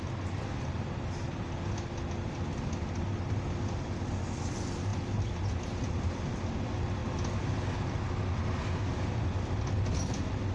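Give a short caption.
Cabin noise inside a NefAZ city bus cruising along a highway: a steady low engine drone with road and tyre noise. A faint steady hum sits above the drone, and there are a few faint clicks or rattles.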